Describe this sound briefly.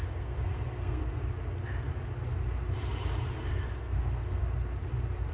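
Steady low rumble with a constant hum, typical of a gym's air-handling system running.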